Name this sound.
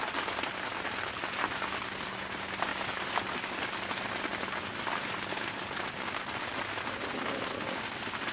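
rain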